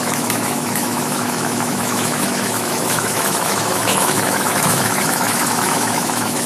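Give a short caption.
Curry gravy simmering and bubbling in a pan on a gas stove, with a few sharp clicks of a metal spoon knocking against the pan as it is stirred.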